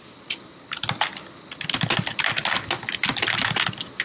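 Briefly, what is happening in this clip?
Typing on a computer keyboard: runs of quick key clicks broken by short pauses.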